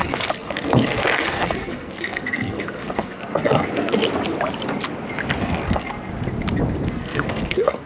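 Kayak paddling: the paddle blades splash and swish in the water, with irregular knocks and clicks throughout.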